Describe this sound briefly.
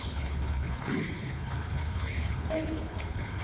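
A woman gives a dog short, quiet spoken commands.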